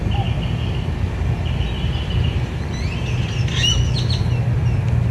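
Birds chirping faintly, with a few short high calls and a quick run of rising chirps about three and a half seconds in, over a steady low background hum.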